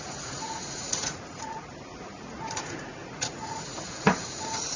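Brass 30-day clock movement being handled: a few sharp metallic clicks with light jingling, and a faint short ping repeating about once a second.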